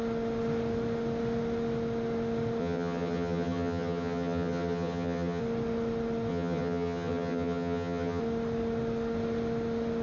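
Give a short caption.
Electric motor and propeller of a Falcon Evo FPV flying wing in flight, heard through its onboard camera: a steady motor whine holding one unchanging pitch at constant throttle, over a rough rush of air.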